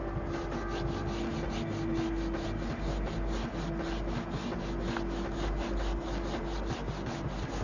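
A cloth rubbed quickly back and forth over a car's side window glass, several even strokes a second, scrubbing at dried polyurethane mounting-foam spatter with solvent.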